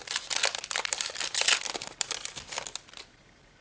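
Foil wrapper of a Yu-Gi-Oh booster pack crinkling as it is torn open and handled, a dense run of crackles that stops about three seconds in.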